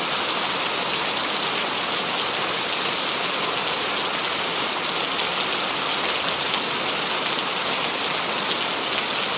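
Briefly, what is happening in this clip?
Heavy rain falling steadily: a dense, even hiss, brightest in the high frequencies.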